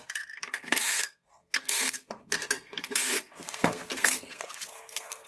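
Cordless drill running in a series of short bursts, backing out the Torx T20 screws that hold the headlight's front bezel, with sharp clicks and plastic knocks between the bursts.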